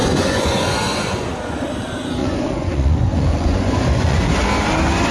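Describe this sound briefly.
Suzuki Carry mini truck's engine running and being revved up and down repeatedly as the truck is driven in tight circles on dirt.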